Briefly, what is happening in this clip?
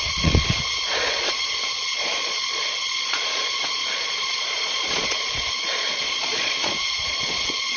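Light rustling and occasional cracks of bamboo stems and dry leaves as a barefoot person climbs a bamboo clump.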